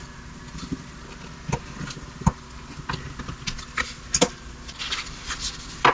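An awl piercing sewing holes through the folded paper of a pamphlet in a wooden punching cradle, with paper being handled. The sound is scattered light clicks and ticks a second or so apart, and the sharpest click comes near the end.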